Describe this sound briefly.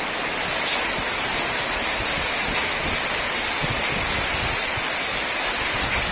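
Heavy rain pouring steadily, a dense even hiss with a few faint drop ticks.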